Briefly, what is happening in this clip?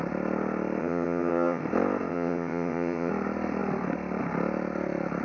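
Dirt bike engine running under way on a dirt trail, its revs rising and falling again and again, with a rattling clatter from the bike over the rough ground.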